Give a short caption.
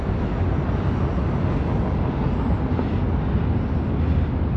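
Steady rushing noise of road traffic and wind on the microphone, heard from a moving bicycle.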